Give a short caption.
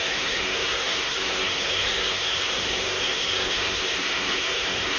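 Racing go-kart engine running steadily under way, picked up by an on-board camera and so loud that it comes through as a constant, distorted noise.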